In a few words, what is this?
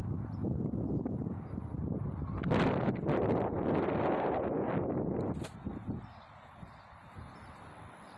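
wind noise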